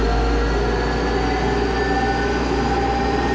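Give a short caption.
Monarch 10EE toolmaker's lathe spindle speeding up under its VFD drive.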